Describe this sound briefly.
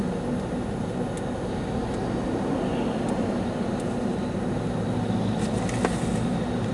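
Steady low drone of a vehicle's engine and road noise, heard from inside a vehicle travelling slowly with the oversize load.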